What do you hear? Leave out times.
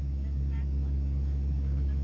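Cabin drone of a turboprop airliner in cruise: a loud, steady low hum with a few steady tones above it. Voices come faintly through the drone now and then.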